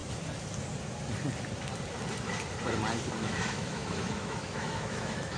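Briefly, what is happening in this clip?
Wind buffeting the microphone, a choppy low rumble, with faint voices in the background.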